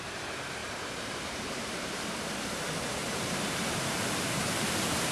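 A car driving through deep floodwater, its wheels throwing up a steady rushing spray of water that grows gradually louder as it approaches.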